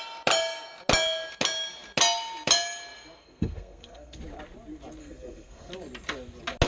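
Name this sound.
gunshot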